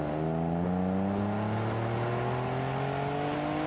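Jeep Wrangler JK's 3.6-liter Pentastar V6 through a custom side-pipe exhaust with a smooth-merge X-pipe and resonators, pulling under acceleration: a steady exhaust note climbing gradually in pitch.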